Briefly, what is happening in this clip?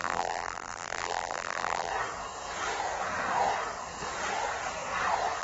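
A woman whispering in Italian close to the microphone, broken by short clicks.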